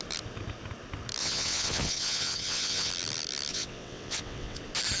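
Bait clicker on a Penn No. 77 Sea Hawk direct-drive reel ratcheting rapidly as line is pulled off the spool: a fish has taken the bait and is running. The buzz starts suddenly, comes in surges, and is loudest from about a second in to nearly four seconds and again near the end.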